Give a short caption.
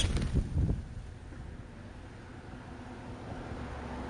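House sparrows and a European starling flushing from the ground feeding pile together.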